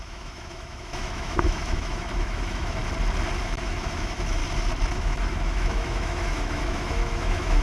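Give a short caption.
Motorcycle on the move: wind rushing over the bike-mounted camera's microphone with engine noise beneath.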